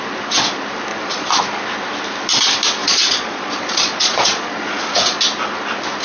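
A Boston terrier's claws clicking and scuffling on a wood floor as it moves in on a cat. A few scattered taps come first, then quick clusters of taps from about two seconds in.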